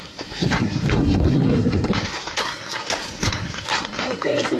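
Footsteps scuffing and clicking on a rocky path, irregular and uneven. From about half a second in, a loud low rumble on the microphone lasts for about a second and a half.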